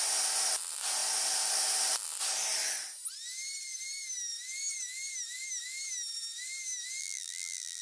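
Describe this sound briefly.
MIG welder crackling through a string of about eight short welds, tacking steel fins onto a knife guard.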